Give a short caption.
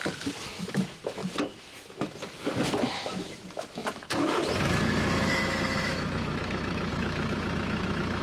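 Footsteps and knocks on gravel.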